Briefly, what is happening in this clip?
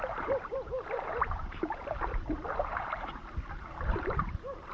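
Shallow seawater sloshing and gurgling, full of small bubbling tones.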